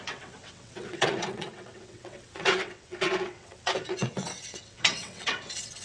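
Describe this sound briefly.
A key grinding and clicking in an old door lock, with a run of metallic clicks, rattles and knocks as the last of seven locks on a cell door is worked open.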